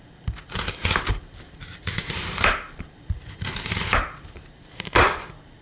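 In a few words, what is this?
knife chopping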